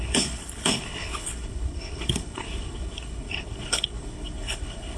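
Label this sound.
wooden formwork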